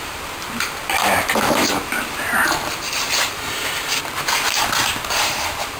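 Hand-work handling noise: a few short clicks and scrapes as pieces are pressed into place along the layout's foam backdrop. They come in two clusters, three sharp clicks about a second in and another group near the fifth second.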